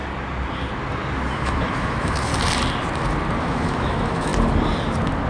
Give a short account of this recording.
Birds singing, Traffic Sound, Zoom H2n MS +XY